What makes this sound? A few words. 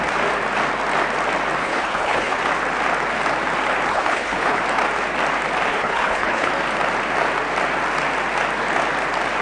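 applause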